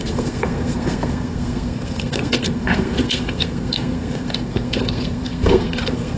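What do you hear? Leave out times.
Small scattered plastic clicks and rubbing as a battery lead is worked through a hole in a plastic RC truck chassis, over a faint steady hum.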